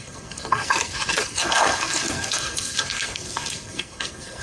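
Wet mud squelching and crackling, with scattered small clicks, as hands scrape mud from the mouth of a bamboo tube trap and pull it out of a mud lobster mound. The crackling is densest about a second to three seconds in.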